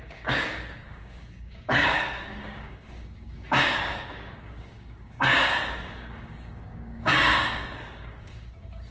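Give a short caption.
A man's short, forceful exhaled breaths, one with each rep of barbell calf raises.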